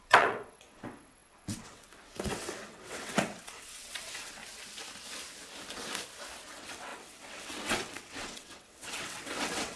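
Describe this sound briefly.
Polystyrene packing and foam-wrapped monitor being handled in a cardboard box.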